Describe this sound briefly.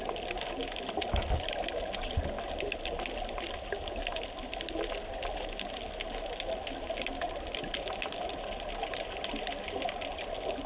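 Underwater ambience heard through a GoPro's waterproof housing: a muffled, steady rush of water with scattered crackling clicks. A few dull thumps come through.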